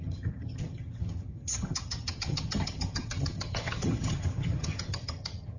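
Toy schnauzer puppies' claws clicking and tapping on a stone tile floor as they scamper about. A quick, uneven run of taps starts a little under two seconds in and stops about half a second before the end.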